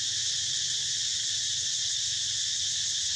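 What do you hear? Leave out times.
Steady, high-pitched drone of insects, with a low rumble underneath.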